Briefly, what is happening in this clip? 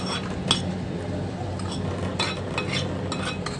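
Metal spoon clinking and scraping against a ceramic dish while eating, as sharp clicks at irregular intervals.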